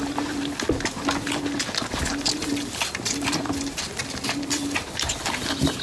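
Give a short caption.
Lambs sucking on milk bottles, giving faint wet sucking clicks.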